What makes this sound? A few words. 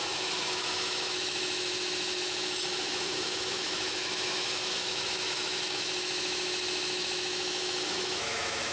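belt grinder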